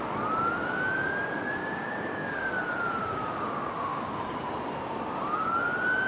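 A distant emergency-vehicle siren wailing. It rises and falls slowly, about one cycle every five seconds, with the next rise starting near the end, over a steady hum of city traffic.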